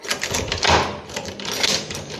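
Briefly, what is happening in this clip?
Key being worked in a door lock.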